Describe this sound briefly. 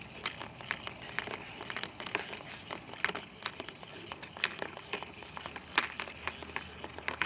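Two battery-powered Weasel Ball toys, plastic balls dragging fake-fur weasels, rolling around a plastic laundry basket, with irregular rattling, clicks and knocks as they bump the basket walls and each other.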